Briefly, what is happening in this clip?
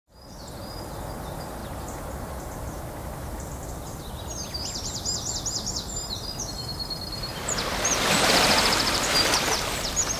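Sea surf washing over a rocky shore.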